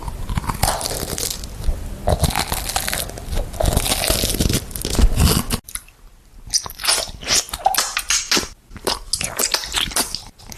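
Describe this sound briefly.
Close-miked mouth sounds of someone eating: bites and crunchy chewing, with many sharp, crackly crunches and brief pauses between mouthfuls.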